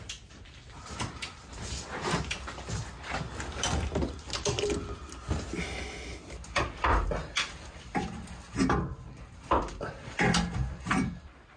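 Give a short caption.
Hand tools clinking and knocking on metal engine parts while the engine is unbolted: a scattered run of clicks and knocks.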